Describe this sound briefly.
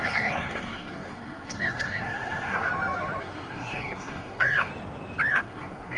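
Caged songbird singing: a long run of short, varied whistled phrases and chirps with quick rising and falling slurs, broken by brief pauses.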